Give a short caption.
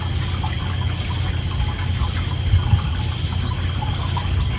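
Aquarium filter running: a faint, steady low hum with light trickling water and scattered small ticks.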